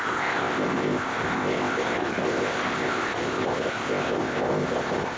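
Wind and ocean surf: a steady, rushing noise with small crackles through it.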